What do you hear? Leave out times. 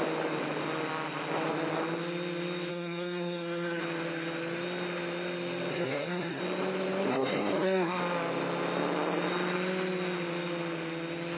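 Multirotor drone's electric motors and propellers whining, heard close from the camera mounted on the drone. The pitch wavers up and down with the throttle.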